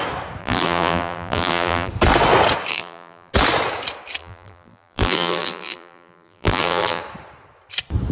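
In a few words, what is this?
shotgun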